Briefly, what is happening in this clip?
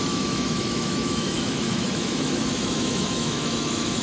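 Scrap-metal baler's hydraulic pump and motor running with a steady hum.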